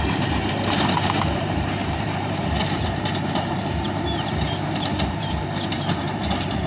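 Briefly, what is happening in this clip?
Mahindra Arjun Novo 605 tractor's four-cylinder diesel engine running steadily under load, driving a rotary tiller through dry soil.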